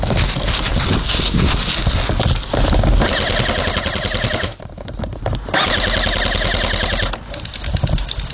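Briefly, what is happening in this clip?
Airsoft electric rifle firing long, rapid full-auto bursts, three of them, with scattered clicks and rustling of brush between.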